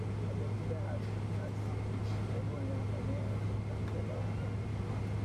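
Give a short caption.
Steady low drone inside the cabin of a Boeing 777-200 taxiing on the ground after landing: engine and air-conditioning hum. Faint passenger chatter underneath.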